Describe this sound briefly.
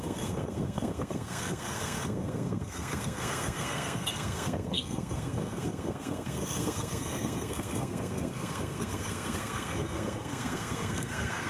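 Steady road and engine noise of a vehicle moving through traffic.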